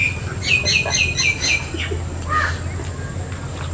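A wild bird chirping: a quick run of about five sharp, repeated notes about a second in, then a single lower call. A steady high insect whine runs beneath.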